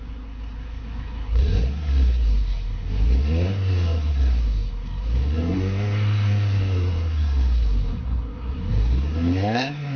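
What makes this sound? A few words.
car exhaust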